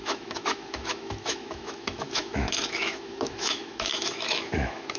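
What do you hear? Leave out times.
A spreader scraping and smearing two-part Fusor 108B panel adhesive back and forth on a mixing board, mixing it: irregular scrapes and light clicks as the blade drags and lifts. A steady low hum runs underneath.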